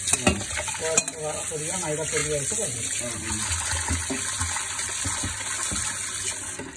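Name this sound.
sink tap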